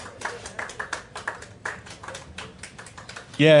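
Sparse, irregular handclaps from a small audience, with a man's voice starting over a microphone near the end.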